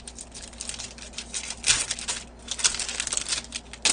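Foil wrapper of a trading card pack being torn open and crinkled by hand, a crackly rustling with louder rips about two seconds in and again near the end.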